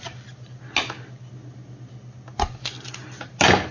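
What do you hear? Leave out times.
Adhesive tape being pulled from its roll and laid along a cardstock flap: a few short rips and taps of tape and paper being handled.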